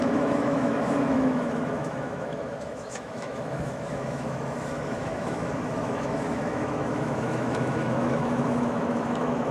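Steady running noise of a moving vehicle with a low engine hum, cutting in abruptly at the start.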